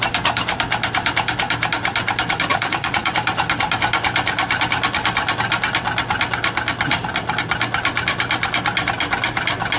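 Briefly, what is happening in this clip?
Wire balloon whisk beating heavy cream by hand in a stainless steel bowl: a rapid, even rhythm of the wires tapping and scraping against the metal, kept up without a break as the cream is whipped toward stiff peaks.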